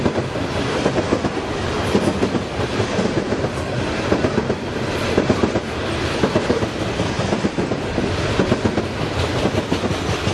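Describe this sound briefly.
Freight train of steel coal hopper cars rolling past close by: a steady rumble of wheels on rail, with clusters of clacks repeating as each car's wheelsets cross the rail joints.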